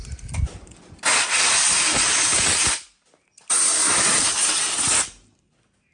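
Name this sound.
air blow gun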